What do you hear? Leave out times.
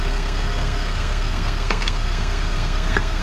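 Steady engine-like idling hum, with scattered light clicks and knocks as the camper's cover fastenings are handled.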